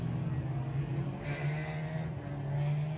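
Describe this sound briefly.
Engines of several race cars running and revving as they lap an oval track, their pitch rising and falling as they pass.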